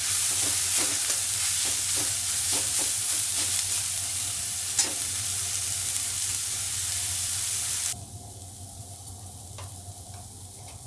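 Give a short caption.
Shredded vegetables sizzling as they fry in hot oil in a kadai, with a metal spatula scraping and clicking against the pan as they are tossed.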